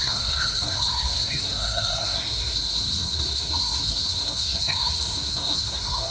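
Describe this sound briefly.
Steady chorus of insects, an unbroken high-pitched buzz.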